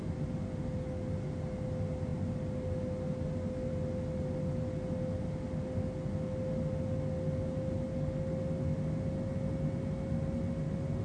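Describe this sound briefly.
Boeing 767 jet engines heard from inside the cabin.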